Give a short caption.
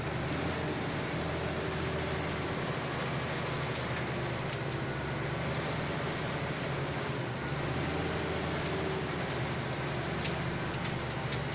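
Crawler bulldozer's diesel engine running loud, heard close from the operator's seat.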